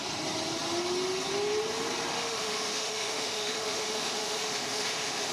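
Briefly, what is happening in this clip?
Mi-24 helicopter's turboshaft engines spooling up at start-up.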